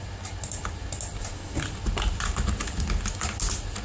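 Typing on a computer keyboard: a run of quick, light key clicks, with one louder keystroke near the end.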